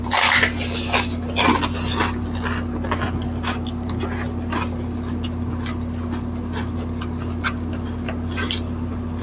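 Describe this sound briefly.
Two people eating by hand at close range: chewing and small clicks and crackles as food is picked apart.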